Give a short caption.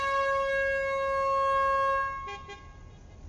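Vehicle horns.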